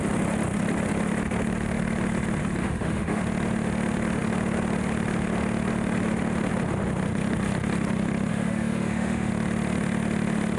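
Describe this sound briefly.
Go-kart engine running hard at a near-constant high speed, loud and close on the kart's own onboard camera, its pitch holding steady with only slight dips.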